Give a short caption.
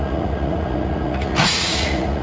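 Norfolk Southern SD60E diesel locomotive idling with a steady hum.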